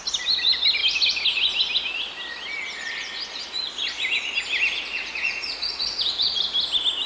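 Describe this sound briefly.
Several birds chirping and singing together in a dense chorus of rapid, high, repeated notes that swell and fade in waves.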